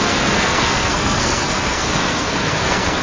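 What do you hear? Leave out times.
Heavy sea surf breaking and washing over the rocks at the foot of a cliff: a steady rush of white water.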